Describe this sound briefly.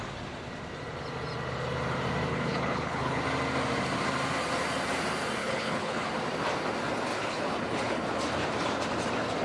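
Road trains, diesel prime movers hauling several trailers, driving past: a heavy truck engine running under load over the rolling and rattling of many trailer wheels.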